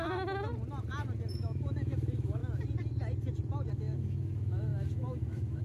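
People talking, a man's voice loudest in the first second, over a steady low engine hum.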